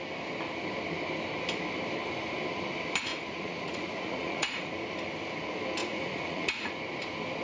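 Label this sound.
hammer on anvil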